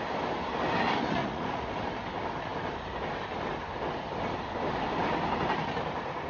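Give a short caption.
WAP-7 electric locomotive-hauled express with LHB coaches running through at speed: steady rumble and wheel clatter over the rail joints.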